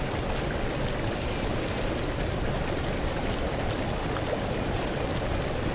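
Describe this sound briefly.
Steady rushing noise like running water, with faint brief high chirps now and then.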